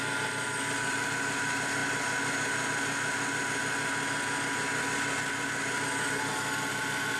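Electric motor turning a coupled generator, running steadily at speed with a constant hum and a steady high whine over it. The motor is powered by back EMF captured from a pulsed low-resistance coil.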